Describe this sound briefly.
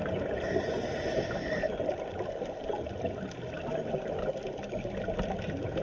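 Underwater sound picked up through an action camera's waterproof housing: a steady muffled rumble and crackle of water moving around the camera.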